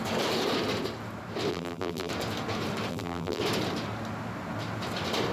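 Steady low hum of rooftop HVAC machinery, broken by four brief bursts of noise, the first the loudest.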